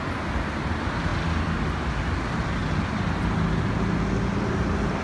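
Street traffic: a motor vehicle's engine running nearby, a steady low hum that grows gradually louder.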